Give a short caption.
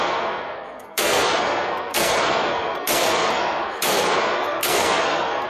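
Sig P365 pistol fired in two long strings of rapid shots, each shot echoing off the concrete-block walls of an indoor range.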